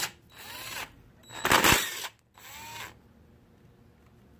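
Cordless impact driver backing out the bearing cap bolts of a Ford 9-inch third member. There are two loud hammering bursts, one at the start and one about 1.5 s in, each followed by the motor spinning the loosened bolt out with a rising and falling whine.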